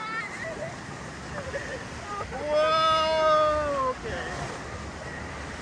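Whitewater river rapids rushing around a ride raft. About two and a half seconds in, a rider lets out one long held shout lasting about a second and a half.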